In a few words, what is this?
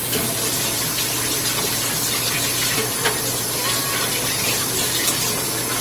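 hiss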